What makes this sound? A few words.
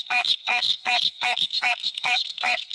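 frog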